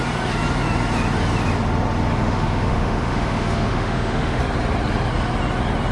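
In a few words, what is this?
truck engine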